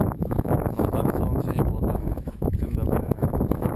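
Wind buffeting a camera microphone: a loud, uneven low rumble that never settles.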